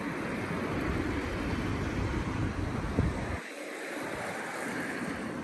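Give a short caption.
Street traffic ambience with wind buffeting the microphone.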